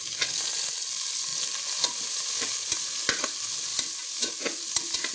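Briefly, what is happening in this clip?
Rice boiling in water, a soft crackly bubbling with a faint steady hum underneath.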